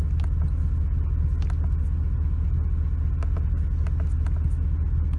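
Ford 5.4 L Triton V8 idling steadily, heard from inside the truck's cab, with its misfiring ignition coil replaced.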